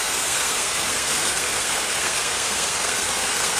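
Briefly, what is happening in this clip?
A steady, even hiss that does not change for the whole stretch, with no distinct events in it.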